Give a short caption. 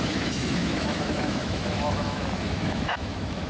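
Freight cars of a passing CSX mixed freight (covered hoppers, tank cars, a centerbeam flatcar and gondolas) rolling by at close range. Their steel wheels make a steady loud rumble and clickety-clack on the rails.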